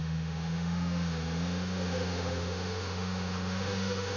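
Off-road 4x4's engine held at steady raised revs, a constant drone, while the winch is run to pull the vehicle through.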